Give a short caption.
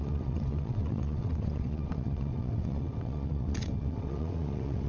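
Steady drone of an ATR 72-500's turboprop engines and propellers heard inside the cabin.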